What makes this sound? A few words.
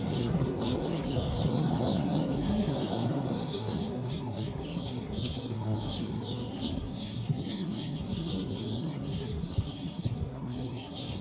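birds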